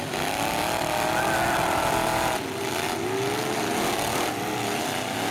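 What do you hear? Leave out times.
Several demolition derby cars' engines revving hard again and again, their pitch rising and falling, with a few sudden crashes of car bodies hitting, over the noise of a large grandstand crowd.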